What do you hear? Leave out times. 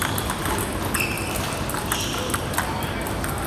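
Table tennis ball knocked back and forth in a rally: a run of sharp light clicks as the plastic ball strikes the bats and the table, over a steady murmur of voices.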